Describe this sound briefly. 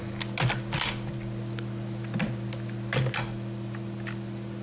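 Sparse computer keyboard keystrokes.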